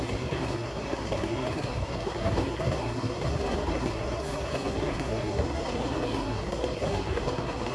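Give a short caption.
A train of empty steel log wagons rolling past, with a steady rumble and rattle of wheels on the rails.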